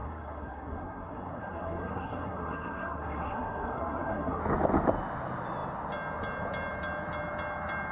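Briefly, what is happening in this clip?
Wind buffeting the microphone with a steady rush and low rumble.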